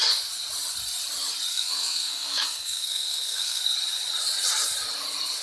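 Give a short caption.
Electric pressure washer jet spraying hard onto a slate slab: a loud, steady hiss with a few sharp ticks.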